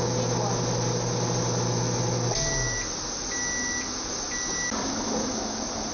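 Midea microwave oven running with a steady hum until its timer reaches zero about two and a half seconds in, when it shuts off with a click. It then beeps three times, about a second apart, to signal the end of the cooking cycle.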